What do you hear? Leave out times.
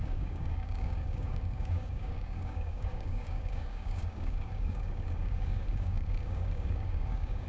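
Wind rumble on a handlebar-mounted camera and tyre noise from a road bike riding along a road.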